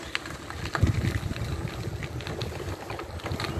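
Wind buffeting the microphone of a moving bicycle, a rough low rumble, with scattered short clicks and rattles from the bike and path.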